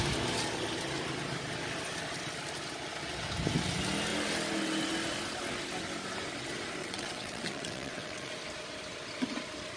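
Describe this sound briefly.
Motor vehicle engines running close by.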